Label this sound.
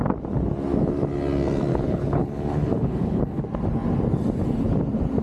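wind noise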